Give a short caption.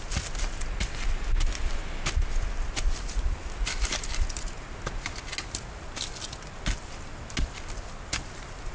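A sharpened wooden digging stick jabbed repeatedly into the ground of a fire pit.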